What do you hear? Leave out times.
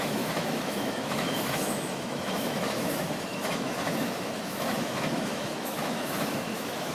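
Freight train cars, mostly autoracks, rolling past at close range: a steady rumble of steel wheels on rail, with a constant run of clicks and clacks over the rail joints.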